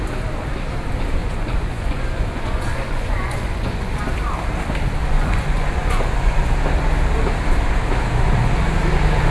號慈濟醫院花蓮院區, Hualien City - Walking in hospital
Walking in hospital, Then walking out of the hospital, Traffic Sound
Please turn up the volume
Binaural recordings, Zoom H4n+ Soundman OKM II